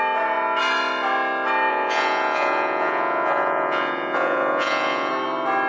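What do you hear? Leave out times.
Church bells ringing.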